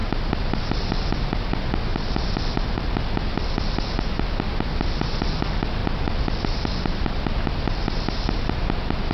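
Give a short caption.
Trail camera recording noise.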